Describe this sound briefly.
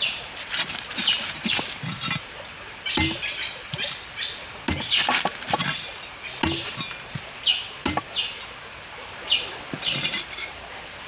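A heavy cleaver chopping raw eel on a wooden chopping block.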